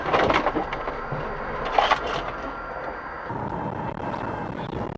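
Road noise picked up by a car dashcam, with a sharp knock about two seconds in. The noise changes character about three and a half seconds in.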